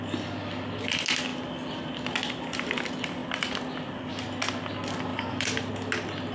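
Burning charcoal crackling in a stove, with irregular sharp pops and snaps and a louder cluster about half a second in, over a steady low hum.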